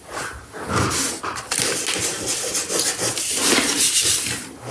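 Yellow printing ink being rubbed by hand into the surface of a mount-board collagraph plate: rapid, irregular scratchy rubbing strokes, busiest through the middle.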